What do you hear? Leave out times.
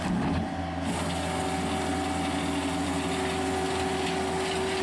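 Skid steer loader engine idling.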